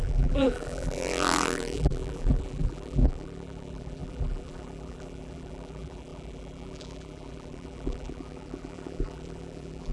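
Honda ADV 160 scooter's single-cylinder engine running at a steady cruising speed while riding. There are several low thumps between about one and a half and three and a half seconds in.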